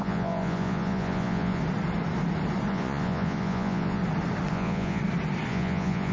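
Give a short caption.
Korail commuter electric train at a station platform, giving a steady, loud hum and rumble.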